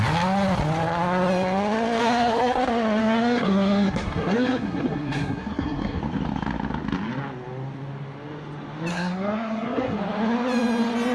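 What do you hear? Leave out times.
Rally car engine on a gravel forest stage, revving hard and climbing and dropping in pitch again and again through gear changes, with a few sharp cracks.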